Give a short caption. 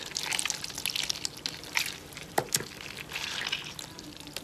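Hands squeezing salted wild garlic and cabbage, the juice dripping and splashing back into a plastic bowl, with small irregular wet squelches.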